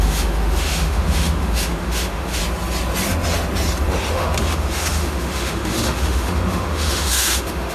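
Cloth applicator rubbing plastic restorer into a car's dried-out interior plastic trim: quick back-and-forth wiping strokes, about two or three a second, with one longer, louder stroke near the end.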